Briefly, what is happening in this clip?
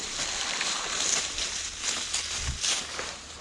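Footsteps wading through a deep layer of dry fallen leaves and twigs.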